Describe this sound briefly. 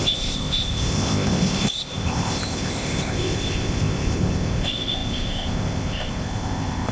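Steady road traffic noise from a busy city street.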